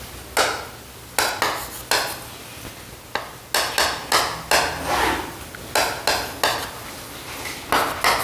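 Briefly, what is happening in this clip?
Chalk on a chalkboard: irregular runs of quick taps and short scratching strokes as lines and symbols are drawn.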